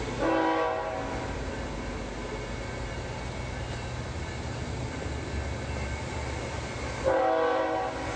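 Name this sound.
fan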